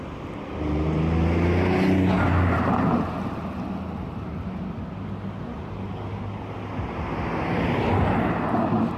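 Two road vehicles driving past one after the other. The first passes about two seconds in, with its engine hum heard over the tyre noise. The second passes near the end, mostly as tyre noise.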